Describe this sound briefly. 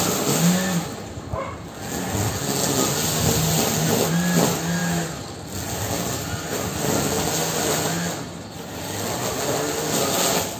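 Gardena electric string trimmer running and cutting grass.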